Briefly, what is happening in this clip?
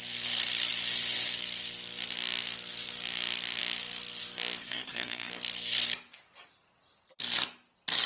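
A high-voltage electric arc burns through a raw potato between two wire electrodes. It makes a loud buzzing crackle over a mains hum and is switched on and off in bursts.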